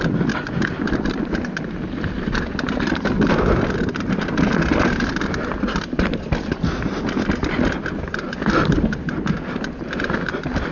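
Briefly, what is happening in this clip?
Mountain bike riding downhill over a rough trail: continuous rattling and tyre noise with frequent sharp knocks as the bike hits roots and bumps.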